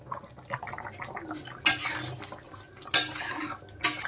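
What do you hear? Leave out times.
A metal spatula stirring and scraping through chicken and potato curry in a metal pan, with several short scraping strokes against the pan, over the soft wet sound of the thin gravy simmering.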